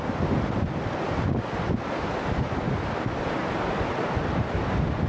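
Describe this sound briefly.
Sea surf washing on a sandy beach, with strong wind buffeting the microphone in gusts.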